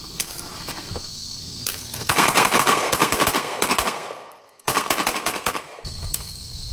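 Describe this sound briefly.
Glock 43X 9mm pistol firing strings of quick shots, each a sharp crack with an echoing tail, with short pauses between strings. A few brief metallic pings ring out among the shots.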